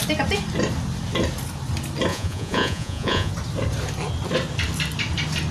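Newborn piglets squealing and grunting in short, repeated calls while being handled and wiped just after birth.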